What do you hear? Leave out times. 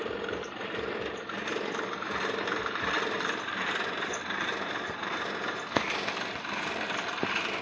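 Homemade pedestal drill press running: its electric motor keeps a steady hum with a fast, continuous rattle from the machine.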